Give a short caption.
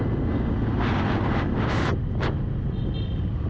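Steady rush of wind on the microphone over a motorbike's running engine while riding along a street.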